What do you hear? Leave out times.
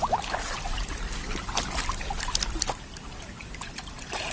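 Small waves lapping and splashing against a kayak hull at water level: a steady trickling wash dotted with many small plops and clicks.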